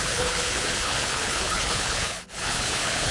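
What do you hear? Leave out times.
Artificial rock waterfall pouring into a swimming pool.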